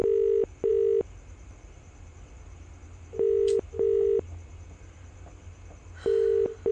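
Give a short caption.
Telephone ringback tone of an outgoing call, heard from the phone's speaker.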